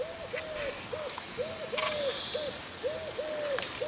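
A bird's low hooting call in three-note phrases, two longer notes then a short one, repeated three times.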